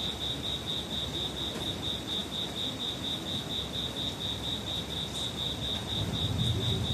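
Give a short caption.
Singing insects on a summer night.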